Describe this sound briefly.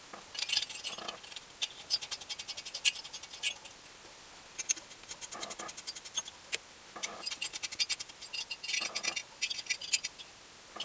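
Small metal clicks and scrapes of nuts and washers being fitted by hand onto the cylinder-head studs of an engine.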